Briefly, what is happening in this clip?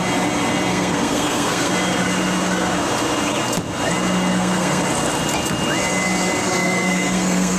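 2013 Autometrix Advantage plotter/cutter working: its drive motors whine in repeated stops and starts as the gantry and cutting head move across the table, over a steady rushing noise.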